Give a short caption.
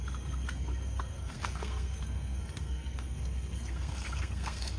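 Water splashing and lapping as smooth-coated otters swim and feed in shallow water, with scattered small clicks and splashes.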